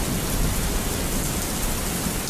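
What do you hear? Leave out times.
Steady rain with rolls of thunder.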